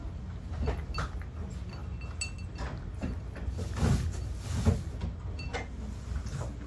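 A cat eating from a ceramic bowl: faint, irregular small clicks and smacks of chewing and licking, with two louder knocks a little past halfway.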